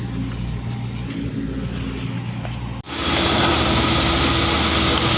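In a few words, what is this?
truck engine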